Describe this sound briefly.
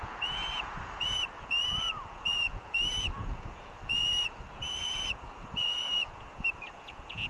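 Osprey calling.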